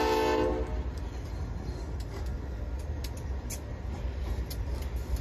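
Nathan K5HLB five-chime air horn on a Kansas City Southern freight locomotive sounding a chord for the crossing, cutting off about half a second in. Then the steady low rumble of the diesel locomotives passing close by, with scattered light clicks.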